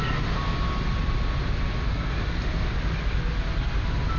員林公園, Yuanlin City - in the Park
in the Park, Traffic sound, The helicopter flew through, sound of birds